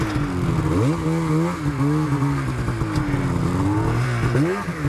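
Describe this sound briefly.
Polaris Pro RMK 800 two-stroke snowmobile engine with an aftermarket SLP exhaust can, revved hard under load and held at high revs several times, falling back between pulls.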